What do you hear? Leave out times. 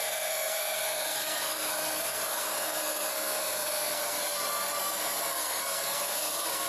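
Stihl battery chainsaw running at full speed and cutting through a fallen log. It starts suddenly, its pitch wavers slightly under the load of the cut, and it stops suddenly, with no engine idle before or after.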